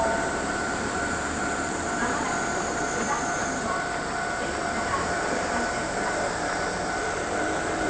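Electric trains at a station platform: a standing Kintetsu 9820 series train's steady hum with thin, even whining tones, while a Hanshin 1000 series train comes in on the adjacent track. A low tone rises slightly near the end.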